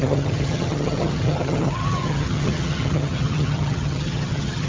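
Vintage single-engine propeller plane's piston engine running steadily at low power as the aircraft taxis away.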